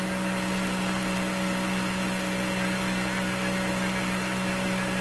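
Apollo 11 air-to-ground radio link left open with no voice on it: a steady low electrical hum with a few fainter steady tones above it and a faint hiss.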